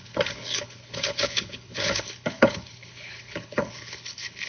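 Fingers scooping the seeds and pith out of halved bitter melon (ampalaya) on a wooden cutting board: a string of soft, irregular scrapes and small taps.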